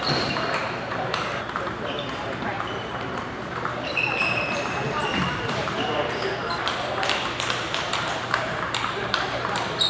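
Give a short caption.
Table tennis balls clicking off paddles and tables in quick rallies, with several games going at once, among short high sneaker squeaks on the hall floor. Voices murmur in the background.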